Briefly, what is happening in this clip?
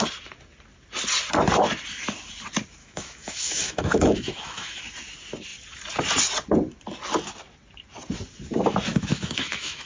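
Sheets of 12-by-12-inch card-weight scrapbook paper rustling and swishing as they are lifted, flipped over and laid down on a tabletop.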